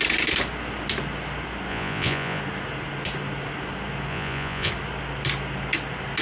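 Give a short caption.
Relays of a single-board relay computer switching as it runs: a few single clicks.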